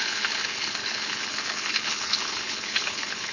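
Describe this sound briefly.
Boiled pierogies frying in hot butter in a frying pan: a steady sizzling hiss that eases slightly as it goes on.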